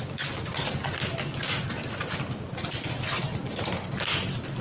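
Dry banana-leaf fibre strips rustling and clicking faintly as hands thread them over and under into a woven square, with one sharper click about four seconds in.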